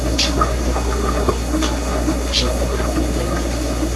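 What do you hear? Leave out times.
Aquarium water running and trickling steadily, with a low steady hum underneath and a few faint ticks.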